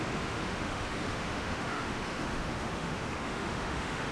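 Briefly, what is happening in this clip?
Steady rushing of wind through the forest, with a few faint bird chirps.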